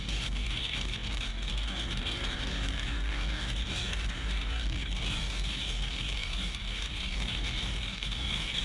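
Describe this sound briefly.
KTM 990 Adventure's V-twin engine heard on a bike-mounted action camera, nearly buried under loud, distorted wind buffeting on the microphone.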